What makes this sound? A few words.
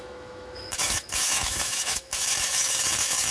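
drill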